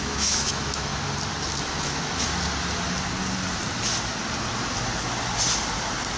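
Steady background hum of distant road traffic, with a few faint short scuffs over it.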